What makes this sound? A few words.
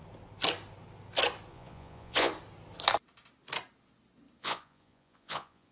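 slime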